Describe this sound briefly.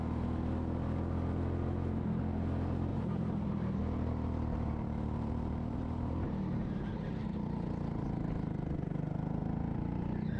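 Go-kart engine running close beneath the driver's seat, its pitch rising and falling again and again as the throttle opens and eases around the track.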